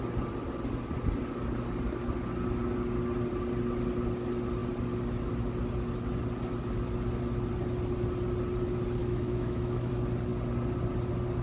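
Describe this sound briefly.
Steady mechanical hum of a running shop machine.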